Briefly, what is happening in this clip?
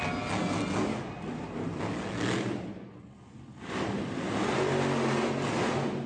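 Monster truck engine revving and running.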